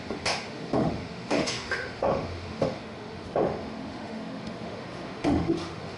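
Butcher's cleavers chopping meat and bone on a wooden log chopping block: sharp, loud chops about every half second, then a pause and one more chop about five seconds in.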